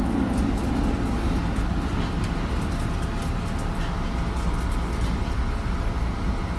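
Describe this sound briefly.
Tokyo Metro Marunouchi Line 2000 series subway train running, heard from on board: a steady rumble of wheels on rail with a few steady tones over it.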